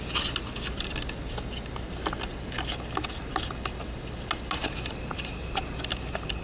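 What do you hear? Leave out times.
Plastic clicks, taps and scrapes as an RC car body is handled and pressed onto its chassis by hand.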